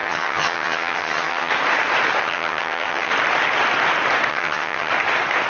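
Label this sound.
audience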